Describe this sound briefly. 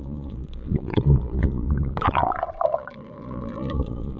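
Muffled underwater sound from a camera in its waterproof housing: irregular gurgling and low rumbling from moving water and bubbles, with scattered knocks.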